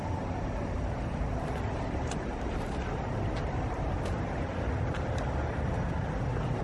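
Steady low outdoor background rumble with a few faint clicks scattered through it.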